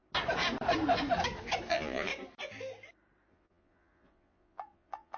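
A burst of laughter, chuckling for about three seconds. Near the end comes a quick run of short sharp ticks, closer and closer together.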